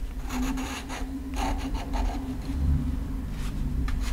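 Brown coloured pencil scratching on paper in quick, irregular strokes, faint.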